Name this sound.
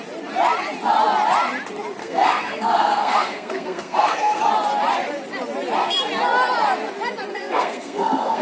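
crowd voices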